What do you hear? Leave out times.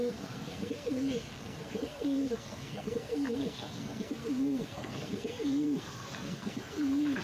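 Domestic pigeons cooing.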